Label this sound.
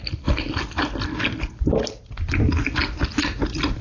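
eating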